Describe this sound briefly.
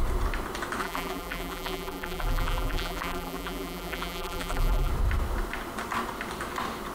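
Computer keyboard typing, faint and irregular: quick bursts of keystrokes as code is edited.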